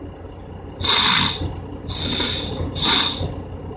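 Three short, hissy breaths close to the microphone, about a second apart, over a steady low hum.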